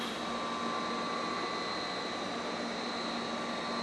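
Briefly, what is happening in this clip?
Kawashima RA-X screw-type compost turner running, a steady mechanical whine over a hum.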